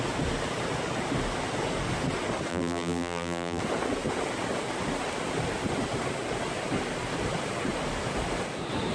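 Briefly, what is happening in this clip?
Rain-fed flash flood: muddy water rushing steadily down a rocky gully and pouring over a concrete road culvert.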